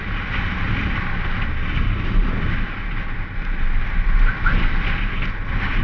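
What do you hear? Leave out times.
Wind rushing over a helmet-mounted camera's microphone, with the rumble and rattle of a downhill mountain bike's tyres and frame.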